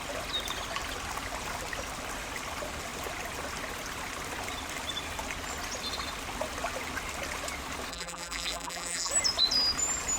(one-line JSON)
{"title": "Walhain, Belgique - The river Orne", "date": "2016-04-10 16:20:00", "description": "Recording of the river Orne, in a pastoral scenery. Confluence with the Sart stream. Nervous troglodyte in the trees. Recorded with Lu-Hd binaural microphones.", "latitude": "50.63", "longitude": "4.63", "altitude": "104", "timezone": "Europe/Brussels"}